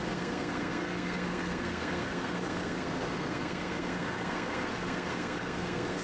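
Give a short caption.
Clausing 5902 variable-speed lathe running: a steady motor and drive hum with several held tones.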